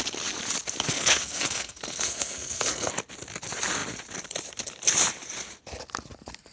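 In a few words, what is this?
snowshoe footsteps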